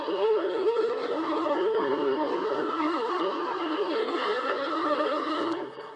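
Steam locomotive whistle, from ex-Rahway Valley 2-8-0 #15, blowing one long blast of about six seconds that sounds a chord of several notes at once and then cuts off. It is heard as an old vinyl record played back.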